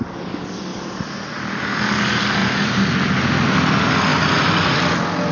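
A pack of dirt-track stock cars racing on a clay oval. Their engines swell to full volume about one and a half seconds in, hold there, and ease off slightly near the end as the pack passes.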